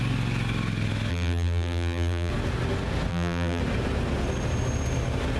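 Engine of a tourist road train running as it drives through city streets, with traffic around it; the engine note drops lower about a second in.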